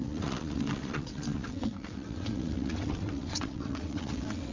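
Steady low rumble of engine and road noise inside a moving van's cabin, with a few light rattles and knocks.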